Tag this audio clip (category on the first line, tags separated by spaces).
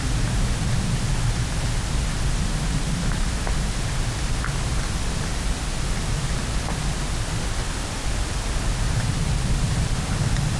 Soundscapes > Nature
natural-soundscape field-recording weather-data soundscape raspberry-pi Dendrophone alice-holt-forest phenological-recording modified-soundscape nature data-to-sound sound-installation artistic-intervention